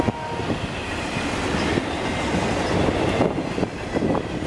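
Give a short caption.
Loaded double-stack container well cars of a freight train rolling past at speed: a steady loud rumble and roar of steel wheels on rail, with occasional sharp clacks of wheels over rail joints.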